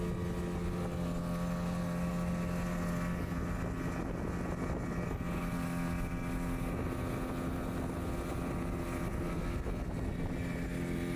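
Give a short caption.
Motorboat engine running steadily at speed, with wind buffeting the microphone.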